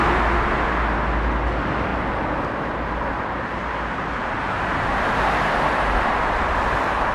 Under overpass, Rzgowska/Śląska, this place is like a tunnel.
Four car and two tramway lanes.
Łódź, Poland, 9 February 2012